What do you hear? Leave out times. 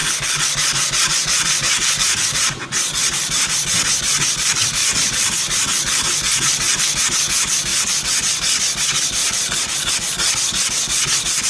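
Hand-sanding the flat of a Sugimoto Japanese kitchen knife's steel blade against a wooden cutting board, to strip the old patina. The strokes are rapid and back-and-forth.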